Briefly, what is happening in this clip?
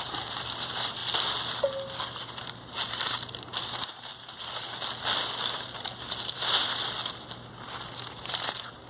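Dry grass, twigs and dead leaves crackling and rustling in irregular bursts as they are pulled up and gathered by hand.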